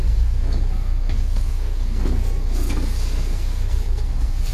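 Steady low rumble of a stopped electric commuter train's cab at a platform, with a few light knocks and a rustle about halfway through.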